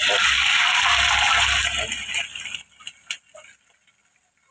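Beaten eggs hitting hot cooking oil in a frying pan, sizzling loudly. The sizzle starts suddenly and dies away within about three seconds, leaving only a few faint clicks.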